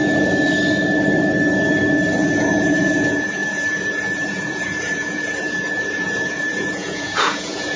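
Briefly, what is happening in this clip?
Tissue-paper converting machinery running steadily: a continuous hum with a steady high whine.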